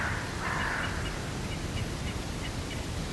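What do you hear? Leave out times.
Crows cawing.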